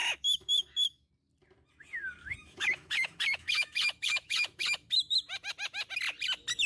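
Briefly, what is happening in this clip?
Common myna (jalak nias) singing in full chatter: long runs of rapid, harsh repeated notes mixed with short whistles.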